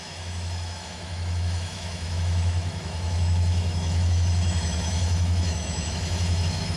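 Norfolk Southern diesel-electric locomotives on an approaching coal train, their engines running with a deep, steady drone that grows louder as they draw nearer.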